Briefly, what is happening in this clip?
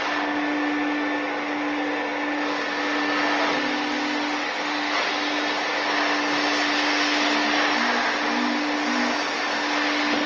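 Vacuum extraction machine running steadily: a constant motor hum over a rush of air through the nozzle as it is worked over brickwork for desalination.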